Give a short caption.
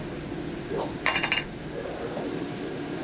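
Clams clattering against a steel bowl as they are tipped into a clay pot of simmering stew.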